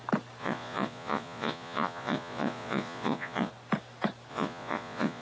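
A hand patting a baby's back in an even rhythm, about three pats a second.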